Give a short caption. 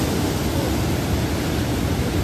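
Ocean surf breaking and churning around the rocks and pier pilings, a steady rushing of water.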